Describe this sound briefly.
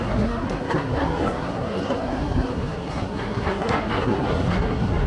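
Freight train of double-deck car-carrier wagons rolling past: a steady rumble of wheels on rail with scattered knocks.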